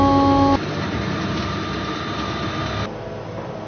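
A steady hum made of several held tones, which cuts off abruptly under a second in. A fainter steady hum with a few high tones follows and drops away about three seconds in.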